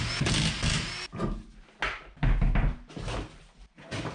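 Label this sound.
impact wrench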